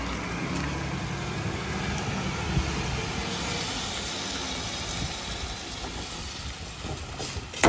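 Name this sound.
garbage truck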